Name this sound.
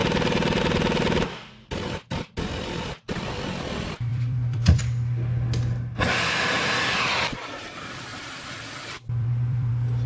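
air ratchet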